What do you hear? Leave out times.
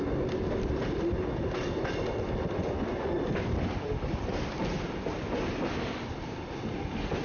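Kuranda Scenic Railway passenger train running on its narrow-gauge track, heard from a carriage: a steady rumble of the wheels on the rails with frequent irregular clicks.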